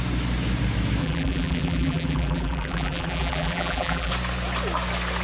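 Heavy stream of water pouring from a pipe outlet into a koi pond, a steady rush over a low steady hum. From about three seconds in, splashing joins it as the koi surge to the surface for feed.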